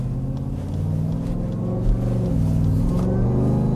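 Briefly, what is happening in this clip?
A supercharged Harley-Davidson F-150 pickup's V8 accelerating hard at full throttle, heard from inside the cab.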